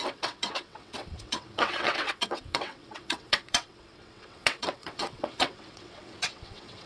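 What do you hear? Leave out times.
Perforated metal spatula clicking and scraping against the inside of a pressure cooker as chopped onions are stirred in oil.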